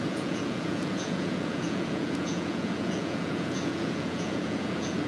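Steady running hum inside a Nova Bus LFS hybrid city bus, heard from a passenger seat, with a faint tick repeating about one and a half times a second.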